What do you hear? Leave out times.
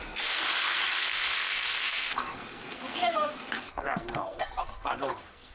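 A steel ladle clinks and scrapes in an iron wok of simmering broth.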